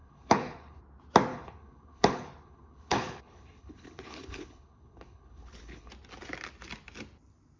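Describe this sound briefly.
Chef's knife chopping through fried tofu puffs and a king oyster mushroom onto a wooden cutting board: a few scattered chops.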